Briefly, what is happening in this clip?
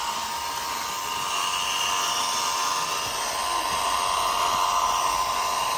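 Small motor and gearbox of a handmade miniature Massey Ferguson 385 model tractor whining steadily as it pulls a tined cultivator through sand.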